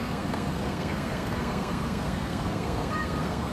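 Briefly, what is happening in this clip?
Outdoor wind rushing and rumbling on a phone microphone, steady throughout. Faint distant voices come through.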